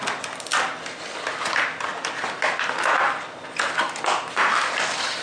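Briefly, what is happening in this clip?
Clear plastic blister trays of fiber optic adapters being handled and pressed by hand, giving irregular crinkling clicks and taps of thin plastic.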